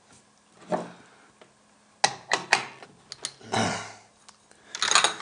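Metal clicks and knocks from handling a La Pavoni Professional lever espresso machine, with its lever raised for pre-infusion near the end. There are short hisses about three and a half seconds in and again near the end.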